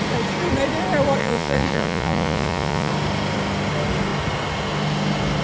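Steady low mechanical hum of a refrigerated trailer's cooling unit running, with faint voices in the background about half a second in.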